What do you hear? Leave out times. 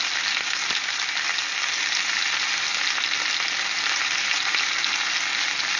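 Beef steak sizzling steadily as it sears in a cast iron skillet.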